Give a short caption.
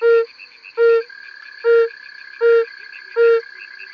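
Yellow-bellied toad (Bombina variegata) calling.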